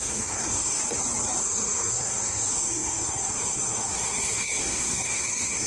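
Steady high-pitched chorus of insects from riverside forest, with a second, thinner insect tone joining about four seconds in. A single soft click about a second in.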